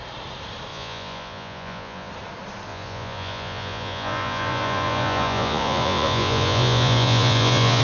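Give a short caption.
A convoy of heavy tow trucks driving past, their diesel engines running, louder as each truck passes. Truck horns are sounded several times.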